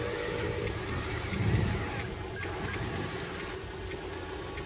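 Radio-controlled toy wheel loader's electric motors and gears whining as it drives and works the dirt with its bucket, with a brief louder low rumble about one and a half seconds in.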